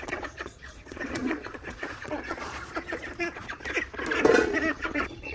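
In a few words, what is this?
poultry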